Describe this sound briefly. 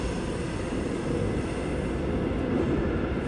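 Seoul Subway Line 8 train running through a tunnel.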